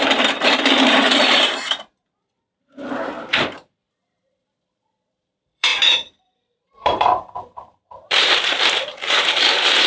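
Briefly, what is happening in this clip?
Plastic bags crinkling and rustling in several bursts as they are handled.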